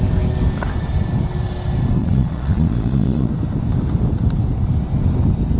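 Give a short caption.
E-flite Apprentice RC trainer plane's brushless electric motor and propeller whining overhead, the pitch swelling and fading and gliding as the plane passes and the throttle changes.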